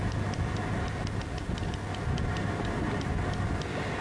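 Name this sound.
fishing reel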